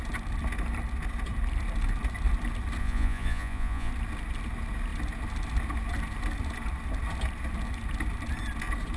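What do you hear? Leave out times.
Land Rover Defender's engine running steadily at low speed with a deep low rumble as the truck crawls along a rough lane, heard through the windscreen from inside the cab.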